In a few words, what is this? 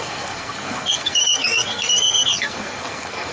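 songbird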